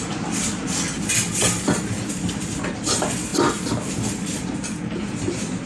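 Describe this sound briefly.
A German shepherd eating kibble from a stainless steel bowl, its muzzle knocking the bowl: frequent small clicks and clinks.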